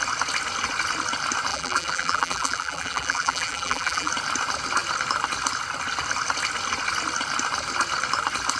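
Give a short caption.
Aquarium water bubbling and trickling steadily from air-driven sponge filters, with a constant patter of small bubble pops.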